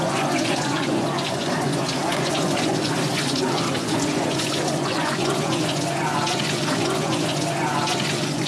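Tap water running in a steady stream and splashing onto a fish and a wet wooden cutting board, with short scrapes and cuts of a knife working the fish.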